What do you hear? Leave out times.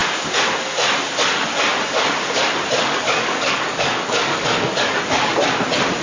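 USATC S160 2-8-0 steam locomotive starting a passenger train, with a steady hiss of steam from the open cylinder drain cocks.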